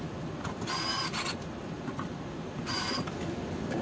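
Small electric precision screwdriver whirring in two short runs about two seconds apart as it drives small screws into a metal mount, with a sharp click between them.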